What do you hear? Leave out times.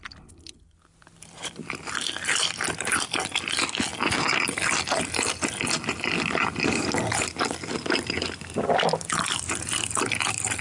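Close-miked chewing of boneless fried chicken in sweet-spicy yangnyeom sauce.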